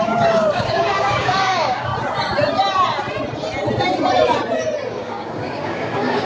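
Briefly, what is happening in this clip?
Crowd chatter: many people talking at once, with some high-pitched voices among them.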